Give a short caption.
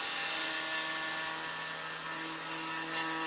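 Table saw running with a steady motor hum, its blade ripping through wood blocks pass after pass.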